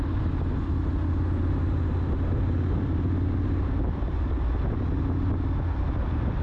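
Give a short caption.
Triumph Scrambler 900's parallel-twin engine, fitted with a ZARD exhaust, running steadily at cruising speed, its note swelling slightly now and then, with wind noise on the microphone.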